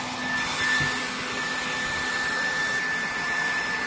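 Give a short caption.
Hair dryer running steadily, blowing hot air onto wax crayons to melt them: a continuous rush of air with a steady whine.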